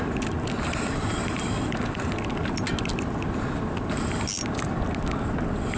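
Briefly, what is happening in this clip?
Steady rushing wind and sea noise on a small fishing boat, with scattered light clicks and taps from fishing tackle while a hooked fish is played.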